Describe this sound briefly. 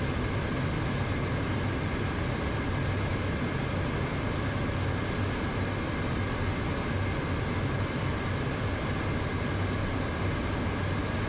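Cockpit noise of a Cessna Citation M2 twin-turbofan jet on final approach: a steady rush of engine and airflow with a faint steady whine.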